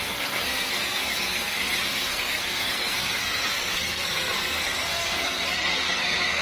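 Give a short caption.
Band sawmill cutting lengthwise through a squared teak beam: the blade and its motor run with a steady, high-pitched whine and hiss.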